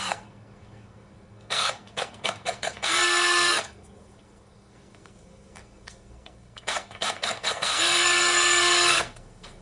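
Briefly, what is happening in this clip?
Cordless drill with a 3 mm bit drilling out the holes in 3D-printed plastic parts. The trigger is blipped and pulsed in short stutters.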